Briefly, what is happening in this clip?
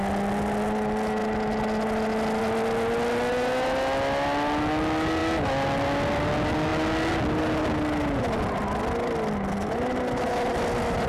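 Onboard sound of a Yamaha sport motorcycle engine at racing speed, with heavy wind rush on the microphone.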